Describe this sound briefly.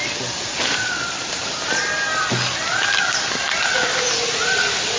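A metal spoon clicks and scrapes against a blackened cooking pot over a wood fire, while a bird calls over and over in short chirps.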